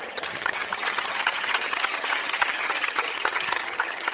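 Theatre audience applauding: many dense hand claps going on steadily.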